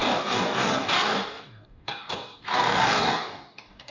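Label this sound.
lawn mower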